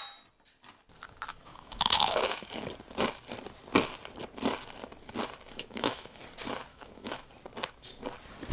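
A person chewing crunchy food close to the microphone: a loud crunching bite about one and a half seconds in, then steady crunching chews, about two to three a second.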